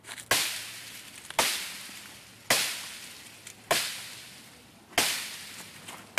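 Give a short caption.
Unsharpened Maniaxe prototype axe chopping into a small tree trunk.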